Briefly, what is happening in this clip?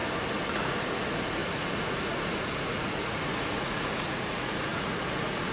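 Steady low hiss with scattered light clicks.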